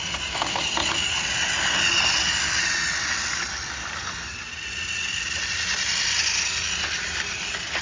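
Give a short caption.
Battery-powered Tomy toy trains whirring along plastic track, a steady high motor whine with the rattle of wheels over the track joints. The sound swells and fades several times as the trains run close by and away.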